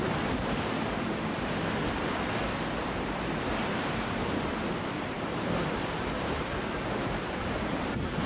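Strong wind of force 7 to 8 blowing across the microphone, mixed with the rush of rough, whitecapped sea and churning water below: a loud, steady noise with gusty low buffeting.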